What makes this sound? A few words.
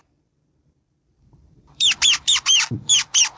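ferret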